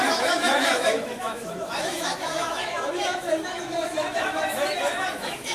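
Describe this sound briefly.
Crowd chatter: many voices talking and calling out over one another without a break, the clamour of paparazzi photographers directing guests posing for pictures.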